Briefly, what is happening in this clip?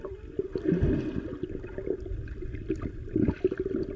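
Water heard from underwater.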